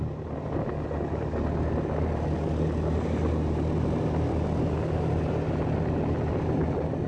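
Snowmobile engine running steadily at cruising speed while riding, a constant low hum under the rushing noise of the track and travel.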